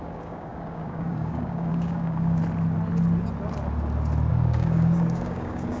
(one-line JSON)
{"title": "Berlin: Vermessungspunkt Friedel- / Pflügerstraße - Klangvermessung Kreuzkölln ::: 28.12.2012 ::: 17:10", "date": "2012-12-28 17:10:00", "latitude": "52.49", "longitude": "13.43", "altitude": "40", "timezone": "Europe/Berlin"}